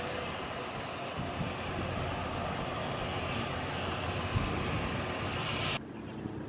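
Gulfstream business jet's turbofan engines running on the ground, a steady rushing hiss with low gusts of wind on the microphone. The sound drops away abruptly near the end.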